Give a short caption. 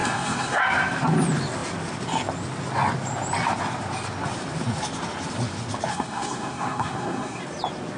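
A dog barking in play while the dogs wrestle.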